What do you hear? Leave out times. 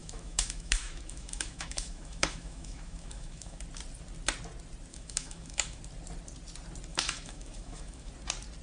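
Wood fire burning in a fireplace, the firewood crackling and popping in irregular sharp snaps over a low steady rumble.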